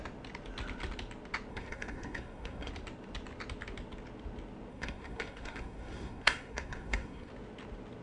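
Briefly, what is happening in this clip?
Typing on a computer keyboard: irregular, scattered keystrokes, with one noticeably louder key strike late on.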